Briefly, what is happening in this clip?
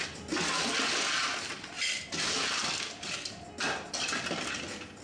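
Ice cubes scooped and poured into a stainless-steel cocktail shaker, clattering against the metal in several bursts.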